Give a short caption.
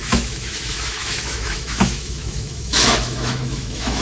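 Sea sponges soaked in thick dish-soap lather squeezed by hand.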